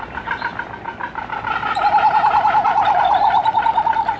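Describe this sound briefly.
Male frigatebirds in courtship display, throat pouches inflated, giving many overlapping rapid pulsing, warbling calls.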